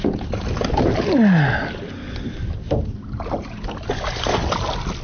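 Knocks and clatter of handling inside an aluminium fishing boat, with scattered sharp bumps and clicks. A short falling pitched sound comes about one and a half seconds in.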